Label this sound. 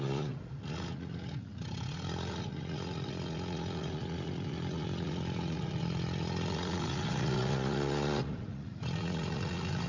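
tractor engine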